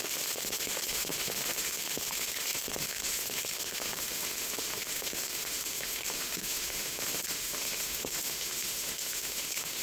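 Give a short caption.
Steady rain with many individual drops pattering sharply on a surface.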